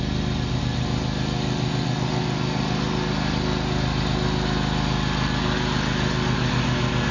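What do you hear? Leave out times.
Exmark stand-on commercial mower with its engine running steadily under load, blades cutting through and mulching dry leaves on the lawn.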